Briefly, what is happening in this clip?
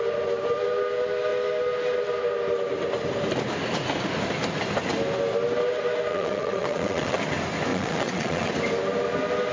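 Steam locomotive No. 154 pulling its train away, with the passing coaches rumbling and clacking over the rails.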